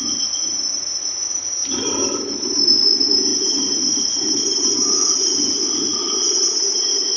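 Cylinder boring machine cutting out the bore of a 70 cc motorcycle cylinder: a steady high-pitched whine from the cutting tool over a lower machine hum. The hum gets louder about one and a half seconds in.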